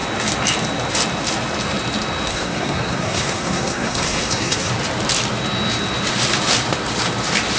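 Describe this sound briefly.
Thin plastic trash bag crinkling and rustling as gloved hands pull its drawstring tight and knot it, many short crisp crackles over a faint steady hiss.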